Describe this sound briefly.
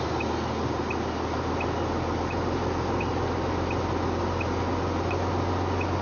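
Truck engine running under way, heard from inside the cab.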